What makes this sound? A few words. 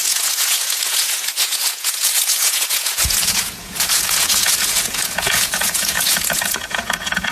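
hamster bedding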